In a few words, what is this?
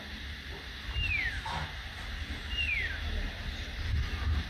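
bird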